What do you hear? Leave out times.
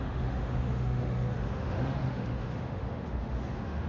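Street traffic noise: a continuous low rumble of road vehicles, swelling and fading as cars pass.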